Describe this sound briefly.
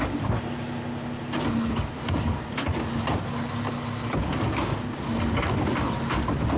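Freightliner M2 106 garbage truck's diesel engine running while its Heil DuraPack 5000 rear loader works. Plastic carts bang and clatter against the hydraulic cart tipper as they are dumped into the hopper.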